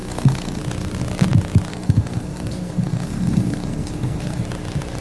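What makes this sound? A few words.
hum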